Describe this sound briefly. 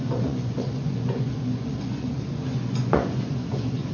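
Light, scattered clicks and taps of a small metal offset spatula against a plastic cutting board as egg yolks are lifted and wrapped in slices of ham.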